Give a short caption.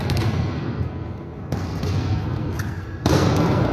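Volleyballs being struck by hand and bouncing off a hard sports-hall floor: a scatter of sharp slaps and thuds at irregular intervals over the steady, echoing background noise of a large gym.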